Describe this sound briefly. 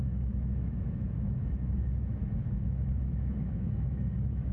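Shinkansen train running at speed, heard inside the passenger car: a steady low rumble with a faint high whine above it.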